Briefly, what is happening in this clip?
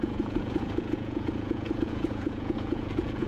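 Dirt bike engine running steadily at low to moderate revs, with a fast even pulsing note, as the bike is ridden along a singletrack trail.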